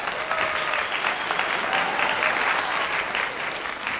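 Audience applauding, a dense spread of many hand claps.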